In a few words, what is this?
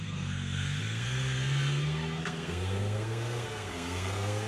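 4x4 engine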